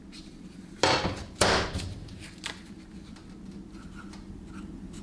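Two brief, loud clattering noises about a second in, from tools being handled on a workbench. Near the end comes faint scratching of a marker pen writing on the aluminum transmission pump body.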